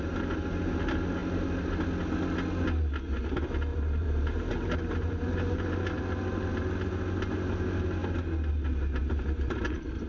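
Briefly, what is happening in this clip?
Side-by-side UTV engine running under way, heard from inside the open cab, with frequent short rattles and knocks as the machine rides over the rough trail.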